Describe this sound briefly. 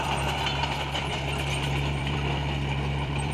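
Heavy diesel engines of a crawler bulldozer and a dump truck running steadily.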